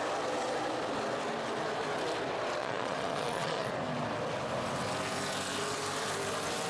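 Super late model stock cars running on a short oval track, the engines of several cars sounding at once with overlapping, wavering pitches at a steady loud level.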